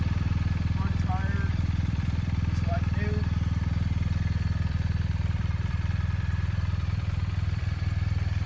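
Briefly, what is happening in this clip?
BMW R1250RS's boxer-twin engine idling steadily, a constant low hum with no revving.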